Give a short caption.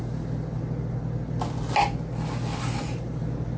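Kitchen knife slicing jalapeño peppers lengthwise on a wooden cutting board.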